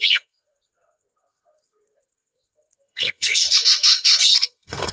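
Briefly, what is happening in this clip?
Budgerigars chirping and chattering in bursts of rapid high chirps, with silent gaps between the bursts.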